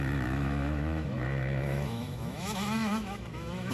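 Motocross dirt bike engine revving hard, its pitch rising and falling repeatedly as the rider works the throttle around the track. The sound changes suddenly near the end.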